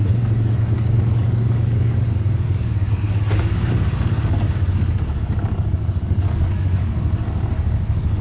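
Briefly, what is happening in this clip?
Side-by-side UTV engine running loud and steady at low trail speed.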